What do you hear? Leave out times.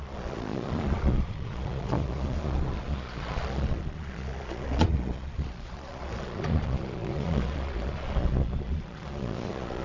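Wind buffeting the microphone over the steady hum of a boat's outboard motor running at trolling speed, with the wake churning behind it.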